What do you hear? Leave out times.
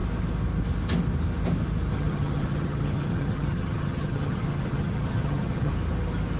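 Steady low mechanical hum, with a few sharp metal clanks from work on a pickup truck's bed.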